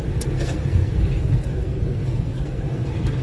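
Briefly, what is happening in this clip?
Steady road and engine rumble heard inside the cabin of a moving car.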